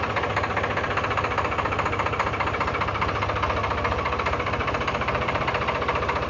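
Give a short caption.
2009 Farmtrac 65 EPI tractor's three-cylinder diesel engine running steadily while the tractor drives slowly, a fast, even knock of firing pulses.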